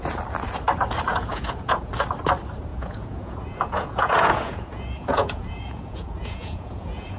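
Scattered knocks and clatter of a stepladder being moved and set up under a wooden beam, with footsteps on sandy ground; one louder knock about four seconds in. A few short bird chirps in the middle.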